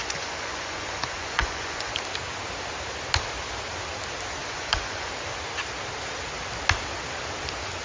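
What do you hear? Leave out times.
Axe chopping and splitting wood into firewood.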